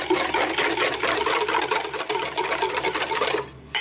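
Wire whisk beating fast against a stainless steel bowl, rattling in a rapid, even rhythm as boiling milk is whisked into egg yolks, sugar and cornstarch for pastry cream. The whisking stops about three and a half seconds in, and a single light knock follows just before the end.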